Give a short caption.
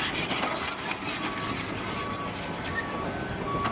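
Caterpillar 953C track loader running and turning on its steel tracks: a steady diesel engine under clanking track links, with short high squeals as the tracks grind through the turn.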